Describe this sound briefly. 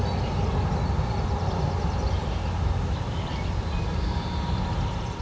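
Outdoor ambience: scattered short bird chirps over a steady low rumble.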